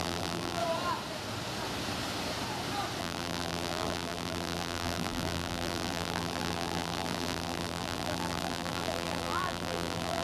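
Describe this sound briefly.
Waterfall pouring down a rock chute in a steady, dense rush of water.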